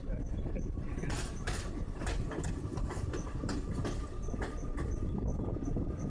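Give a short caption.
Express train coach running on the track, a steady rumble with irregular clacks of the wheels over the rails and wind buffeting the microphone held out of the coach.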